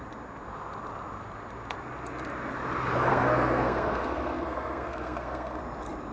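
A small van drives past on the road alongside, its sound swelling to a peak about three seconds in and then slowly fading, over the steady rolling hiss of a bicycle ridden on pavement. A single sharp tick comes just before the van's sound rises.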